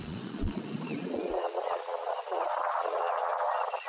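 Outdoor riverside ambience with faint, scattered bird chirps and a rustling noise that builds in the second half.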